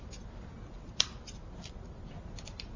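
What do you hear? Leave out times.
Scissors snipping off excess electrical tape around a small DC motor: a few faint, sharp snips.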